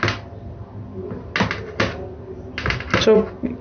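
A kitchen knife scoring soft dough in a round metal baking tray, giving a few sharp clicks as the blade meets the tray.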